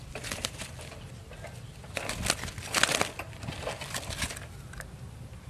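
Doves fluttering and scuffling inside a wire bird cage while one is being put in, in a few short bursts, the loudest about three seconds in.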